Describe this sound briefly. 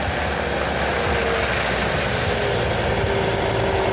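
A vehicle's engine running and slowly growing louder as it approaches, with a slight rise and fall in pitch.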